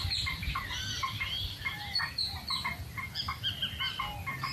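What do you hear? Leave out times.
Birds calling: short chirps repeated throughout.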